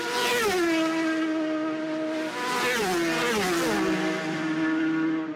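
Superbike-class road-racing motorcycle passing at full speed. The engine note drops sharply in pitch as it goes by about half a second in, drops again about three seconds in, and then holds steady as it moves away.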